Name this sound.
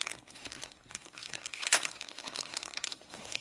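card pack wrapper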